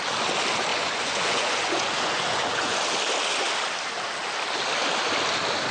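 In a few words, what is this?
sea waves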